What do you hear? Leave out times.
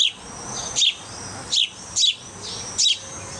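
House sparrow fledglings begging insistently.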